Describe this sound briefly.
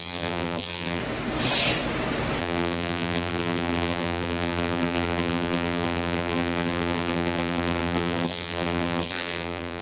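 A karateka performing a kata: short, sharp swishes with each fast technique, about fifteen in all at irregular spacing.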